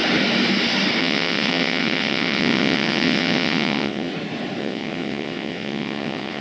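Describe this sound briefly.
Railhead treatment train approaching: diesel locomotive engine running steadily under a loud, constant high hiss.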